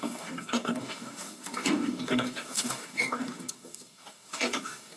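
A jack being worked to raise the truck body off its frame at the rear body mounts: irregular clicks, scrapes and creaks as the body lifts to free the old body mount bushings.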